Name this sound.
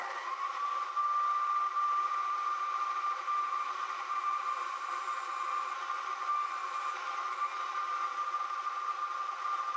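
drill press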